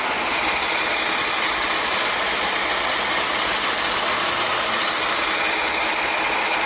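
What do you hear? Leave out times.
Garbage truck engine running steadily.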